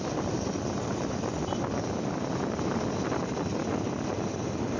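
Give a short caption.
Steady rush of wind buffeting the microphone, over the road and engine noise of a motorcycle riding at speed along a highway.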